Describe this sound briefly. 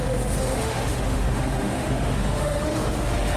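Bathroom faucet running steadily into the sink.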